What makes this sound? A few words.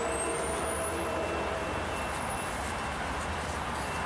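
train horn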